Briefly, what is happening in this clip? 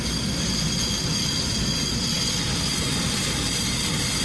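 Sonofresco fluid bed coffee roaster's hot-air blower running steadily.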